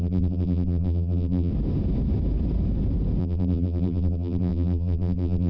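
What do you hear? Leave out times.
Jet airliner engines at takeoff heard from inside the cabin.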